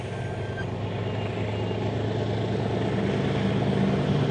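Excavator's diesel engine running with a steady low hum, growing gradually louder.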